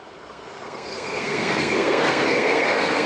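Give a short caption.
Double-deck electric passenger train passing at speed over a level crossing.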